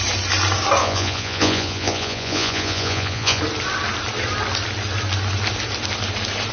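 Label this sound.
frying pan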